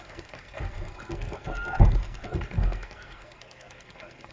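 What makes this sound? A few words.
wind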